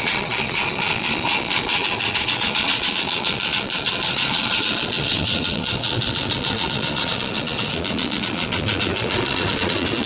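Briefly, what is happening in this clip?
Small live-steam garden-scale locomotive running: steam hissing and a quick chuffing exhaust.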